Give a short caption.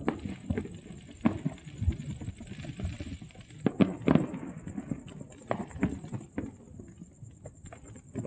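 Distant fireworks and firecrackers going off all across a city.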